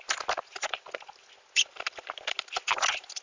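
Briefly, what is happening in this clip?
Clothes and small objects being handled and moved while tidying a room.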